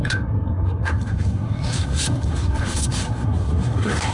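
Light scattered clicks and ticks of metal parts being handled as engine mount bolts are fitted, over a steady low hum.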